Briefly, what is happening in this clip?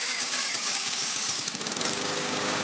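A cordless drill whines at a steady speed, spinning a Honda GCV160 lawnmower engine by its flywheel nut, cranked without the choke.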